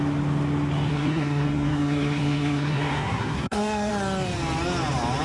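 Engines of tree-lopping machinery running. A steady engine note is cut off sharply about three and a half seconds in, and an engine note that wavers up and down in pitch follows.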